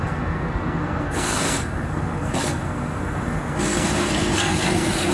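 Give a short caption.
Steady machinery drone with rubbing and scraping of metal as an electric fan motor's rotor is lowered into its stator.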